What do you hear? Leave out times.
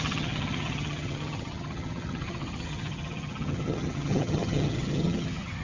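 Car engine idling steadily.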